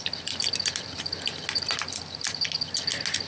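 Flimsy origami paper being folded and creased by hand: faint, irregular small crinkles and clicks of the paper.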